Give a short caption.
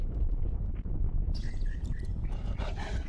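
Volcanic eruption rumbling, deep and loud.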